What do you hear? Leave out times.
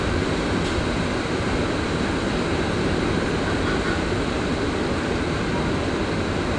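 Montreal Metro MR-73 rubber-tyred train running at steady speed through a tunnel, heard from inside the car: a dense, even rumble of tyres and running gear with a faint steady high whine above it.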